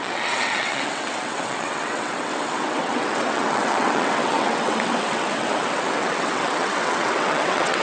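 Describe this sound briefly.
Cars driving past on a village street over a steady hum of traffic.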